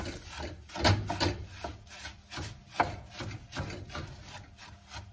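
Wooden spoon scraping and stirring Rice Krispies cereal in a sticky mixture around a nonstick frying pan, in uneven strokes, the loudest about a second in and again about three seconds in.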